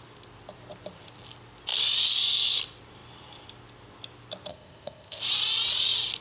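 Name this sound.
power screwdriver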